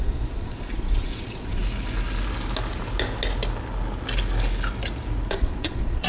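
A thin stock-and-starch slurry poured from a plastic measuring cup into a hot cast-iron skillet, then a metal fork tapping and scraping against the cup and the pan to get the last of it out. The taps start about halfway through and come in a quick run near the end.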